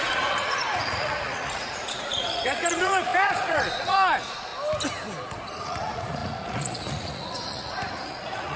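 Basketball dribbled on a hardwood gym floor, with a quick run of sneaker squeaks from about two and a half to four and a half seconds in. Voices of players and spectators echo through the hall.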